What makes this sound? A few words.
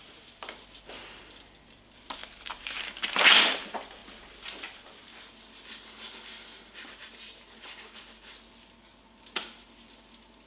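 handling noise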